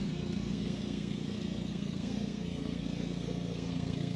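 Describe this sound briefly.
A motor vehicle's engine running at a steady speed.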